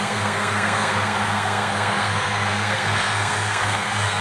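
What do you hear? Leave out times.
Claas Cougar 1400 self-propelled mower at work, mowing grass: its diesel engine and mowing units running steadily under load, a constant low hum with a broad rushing noise over it.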